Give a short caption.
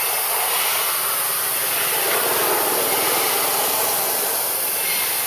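Steady, even hiss of forest background noise, strongest in a constant high-pitched band, with no distinct event standing out.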